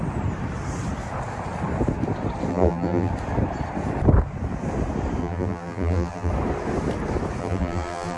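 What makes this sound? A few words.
wind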